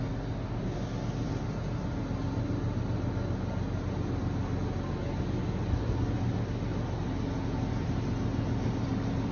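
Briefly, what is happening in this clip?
Steady low machinery hum and rumble with a continuous rushing noise, the ambient sound of ships and lock equipment.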